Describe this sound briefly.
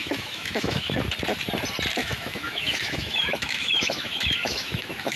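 Footsteps crunching over dry leaves and grass, with short animal calls in between.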